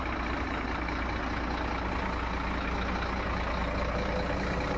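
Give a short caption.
Scania P380 tractor unit's diesel engine idling steadily.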